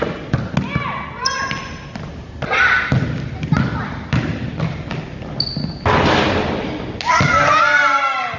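A basketball bouncing and thudding on a hardwood gym floor, with brief high sneaker squeaks and children shouting during play.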